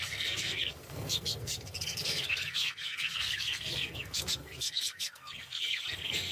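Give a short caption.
A flock of budgerigars chirping and chattering all at once, a dense, continuous mass of high chirps.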